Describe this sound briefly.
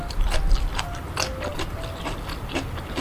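Close-miked chewing of soft, saucy boneless chicken feet: wet mouth clicks and smacks.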